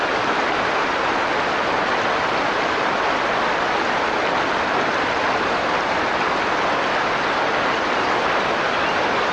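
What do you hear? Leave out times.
Steady rush of a mountain creek's flowing water, even and unbroken throughout.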